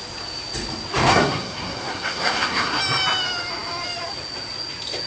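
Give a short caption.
Kittens play-fighting.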